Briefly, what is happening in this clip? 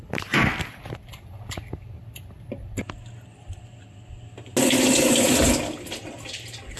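Eggs being handled and cracked into small glasses at a kitchen sink: a series of separate sharp knocks and clicks of shell, glass and plastic tray on a stone counter.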